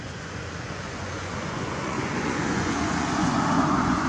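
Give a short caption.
A motor vehicle passing by.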